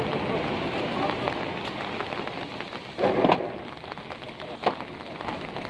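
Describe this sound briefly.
Steady rain falling, a continuous even hiss.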